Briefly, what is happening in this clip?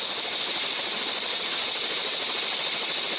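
A single-engine AS350-type helicopter running on the ground with its rotor turning: a steady, loud turbine rush with a high whine over it.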